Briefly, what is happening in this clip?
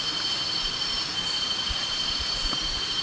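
Steady high-pitched insect chorus, two continuous shrill tones.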